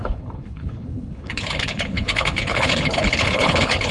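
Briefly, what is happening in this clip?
Steel tie-down chains clinking and scraping as they are pulled and hooked to secure a UTV on a trailer.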